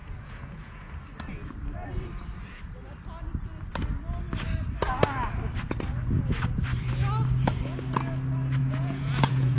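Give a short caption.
Tennis rally.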